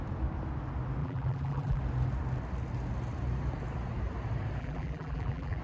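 Steady low rumble with a faint droning hum underneath, outdoor background noise with no single event standing out.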